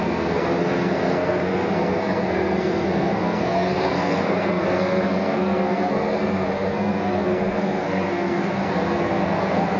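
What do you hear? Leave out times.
Many saloon stock car engines running together as a pack laps the oval, a steady loud blend of engine notes whose pitches drift up and down as the cars accelerate and lift through the bends.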